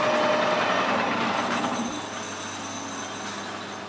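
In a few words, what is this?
metal lathe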